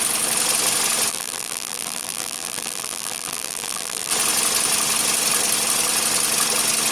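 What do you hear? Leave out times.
Toyota 2AZ-FE 2.4-litre four-cylinder engine idling steadily, an even hum and hiss that does not change.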